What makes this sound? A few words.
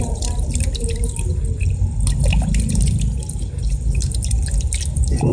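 fountain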